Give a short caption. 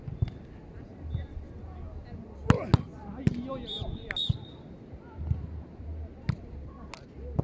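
Beach volleyball rallies: a series of sharp slaps of hands and forearms striking the ball, with a few short shouts from the players.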